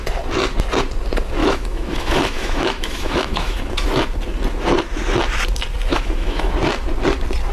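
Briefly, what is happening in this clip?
Close-miked biting and chewing of shaved blender ice topped with milk powder: a continuous run of crisp, rapid crunches and crackles.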